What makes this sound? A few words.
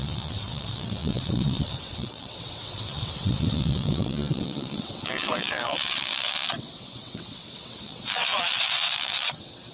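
two-way radio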